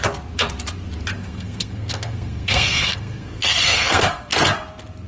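Cordless Metabo impact driver running in short bursts, snugging hex bolts down into the steel frame of a workbench: two runs of about half a second each around the middle, then a brief blip, after a few light clicks at the start.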